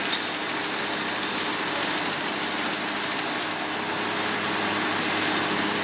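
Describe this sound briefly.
Large fan running steadily: a constant rushing of air with a low, even hum underneath.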